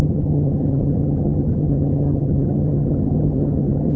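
Steady low roar inside the cabin of an Airbus A321-231 climbing out after takeoff: the IAE V2500 turbofans and air rushing past the fuselage, even and unbroken.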